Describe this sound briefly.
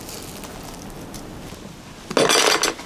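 Table knife scraping and clinking on a ceramic plate while trimming the crusts off a slice of toast.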